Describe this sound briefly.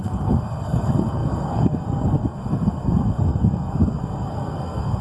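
Wind buffeting the microphone.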